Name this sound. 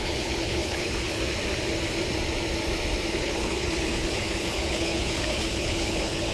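fish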